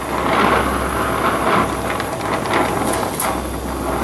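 Brazing torch flame running steadily as it reheats a brazed repair on a clutch rod pin hole that has cooled too far.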